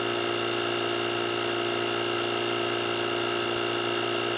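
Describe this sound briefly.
Parkside PKA 20-LI A1 cordless 20 V compressor running steadily under load as it pumps up a car tyre, an even mechanical hum with a steady high tone over it. The tyre pressure is climbing from about 1.5 bar toward the 2.5 bar shut-off.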